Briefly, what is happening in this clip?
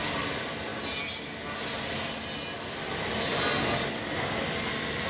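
Stainless steel pallet lift and roller conveyors of a bag handling system running: a steady rasping, rubbing mechanical noise with a faint hum underneath.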